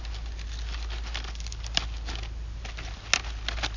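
Thin dry twigs crackling and snapping as they are pushed by hand into the split top of a Swedish torch log as kindling, with a few sharper snaps about two seconds in, past three seconds and near the end.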